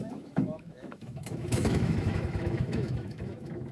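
A canoe's small outboard motor, set on choke, catching with a sharp burst about one and a half seconds in and then running at low speed.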